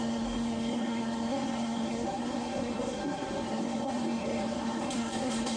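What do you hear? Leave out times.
Inside an SMRT C151 metro car standing with doors closed.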